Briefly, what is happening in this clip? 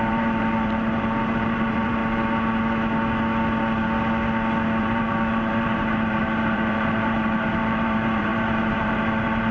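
Mini jet boat's engine running hard under way, with rushing water and wind.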